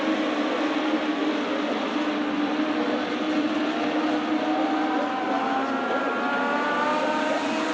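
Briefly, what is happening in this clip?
A pack of Legends race cars running on a dirt oval, many motorcycle-derived engines at high revs together. The engine notes rise in pitch again and again as the cars accelerate out of the turns.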